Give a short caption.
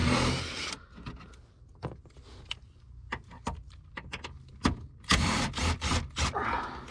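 Makita cordless power tool running in short bursts to back out the 10 mm bolts holding a car's lower dash panel.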